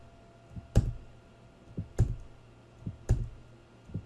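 Single keystrokes on a computer keyboard, about one a second, each a sharp click with a short tail: keys pressed one at a time to step through a setup wizard's prompts.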